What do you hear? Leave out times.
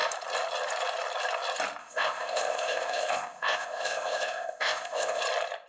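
Raw peanuts, wet and dusted with flour, being shaken hard in a metal pot to coat them in batter.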